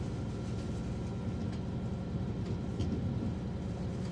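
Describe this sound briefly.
Diesel express train running along the line, heard from the front cab: a steady engine and running drone with the wheels on the rails and scattered clicks throughout.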